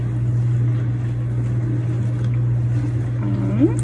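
A steady low hum, with a person's short rising 'mm' near the end.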